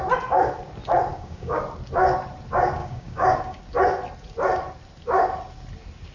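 A cat meowing over and over, short calls about twice a second, with a brief pause near the end.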